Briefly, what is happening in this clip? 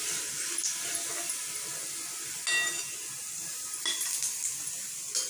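Oil sizzling steadily as fish balls deep-fry in a kadai, with scattered metal clinks and taps of a slotted spoon against the pan.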